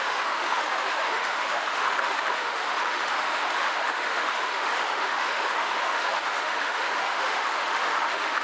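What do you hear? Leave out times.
Small mountain stream rushing and splashing over rocks, a steady, unbroken sound of water.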